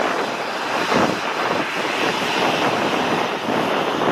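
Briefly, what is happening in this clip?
Boeing 737-800's CFM56-7B jet engines running at taxi power as the airliner turns on the runway.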